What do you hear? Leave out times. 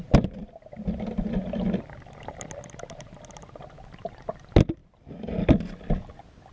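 Water splashing and gurgling around a wire-mesh minnow trap as it goes under in a creek, heard from a camera inside the trap, so the sound is partly underwater. Several sharp knocks sound through it.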